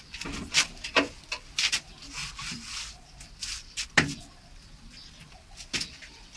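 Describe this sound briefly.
Ceramic wall tiles being pressed and tapped into a mortar bed, giving irregular light clicks, taps and scrapes.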